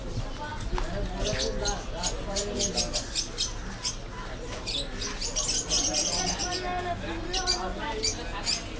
India, Mumbai, jyotiba Phule Market, Crawford pets market, birds